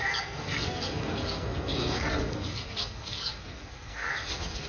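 Rose-ringed parakeet flapping its wings in a wire-mesh cage after a bath. Short bird chirps come every second or so.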